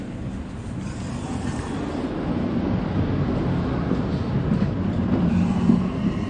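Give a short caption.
A train running: a steady rumble that slowly grows louder.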